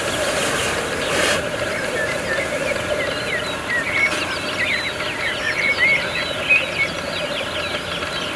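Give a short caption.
Male black grouse at the lek, faint.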